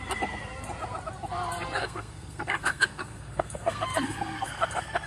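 Chickens clucking: many short clucks and calls overlapping one another.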